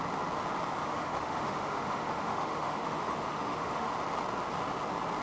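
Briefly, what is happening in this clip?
Bernzomatic self-lighting hand torch burning with a steady, loud hiss as its flame heats a wire terminal for soldering.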